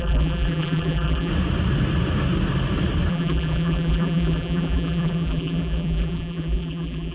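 Car wash air-dryer blowers giving a steady rush of air with a deep rumble, heard from inside the car; it slowly grows quieter near the end as the car pulls away from the exit.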